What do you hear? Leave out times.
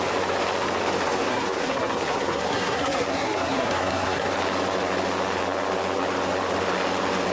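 Westland Wessex helicopter flying in low and close, loud.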